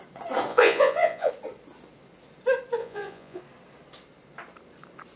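A woman laughing in two bursts: one about half a second in, and a shorter run of falling 'ha' sounds near the middle.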